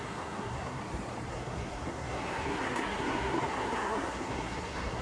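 Miniature passenger train running along its track, heard from a seat aboard: a steady noise of the wheels on the rails, growing slightly louder a little over one and a half seconds in.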